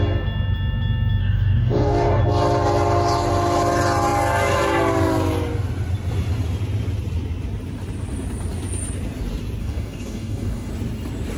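Horn of a BNSF GE ES44DC freight locomotive: the end of one blast, then a second long blast that drops in pitch as the locomotive passes, over the heavy rumble of the lead diesels. After the horn stops, the rolling rumble of double-stack container well cars going by.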